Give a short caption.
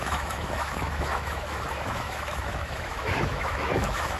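Water rushing past the hull and hissing in the wake of a small sailboat under sail in light wind, with wind rumbling on the microphone.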